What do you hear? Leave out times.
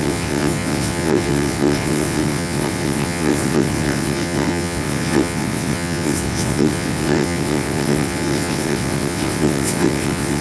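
Steady rain falling, with scattered louder drops ticking at irregular moments.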